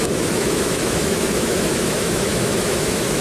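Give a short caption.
Swollen water pouring over a low concrete dam spillway, a loud, steady rush of churning white water.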